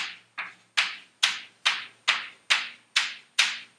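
Chalk tapping against a chalkboard: a steady run of sharp, evenly spaced taps, a little more than two a second, each with a short echo, as points are marked along a drawn curve.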